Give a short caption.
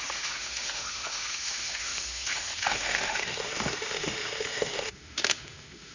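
Water splashing in a metal basin as long red and green sweet peppers are washed by hand.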